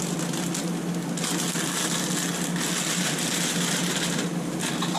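Plastic bag of carrot sticks crinkling as it is handled and the carrots are tipped out of it into a slow-cooker crock of chopped vegetables, starting about one and a half seconds in, with a short rustle again near the end.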